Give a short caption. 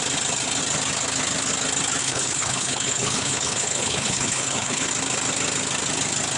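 Belt-driven straw chopper (chaff cutter) powered by a 4 hp electric motor, running steadily and loudly as straw is fed in and chopped.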